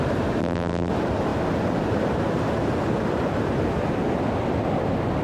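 Steady rushing of a fast-flowing river current, an even roar of water with no breaks.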